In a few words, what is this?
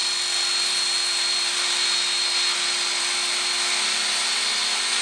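belt sharpener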